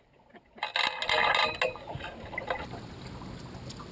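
A short flurry of knocks and splashing in a small aluminium fishing boat about a second in, then a faint, steady hiss of outdoor ambience.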